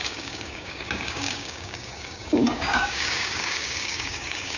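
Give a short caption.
Scrambled eggs with chicken strips and corn sizzling in a frying pan, with a spatula stirring and scraping against the pan a few times.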